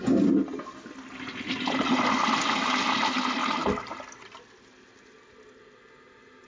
Sound effects > Objects / House appliances
Toilet at 21 Tagish Rd. - Main floor - Kohler
Flush of a Kohler toilet in the main floor bathroom of 21 Tagish Rd. in Whitehorse, Yukon. Recorded on a Zoom H2n using the standard setting for recording toilets north of the 60th parallel: 60-degree stereo.
toilet, toilet-flush, yukon, field-recording